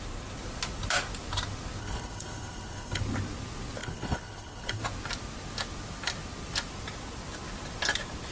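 Irregular light clicks and taps of small parts being handled, with one sharp click about a second in.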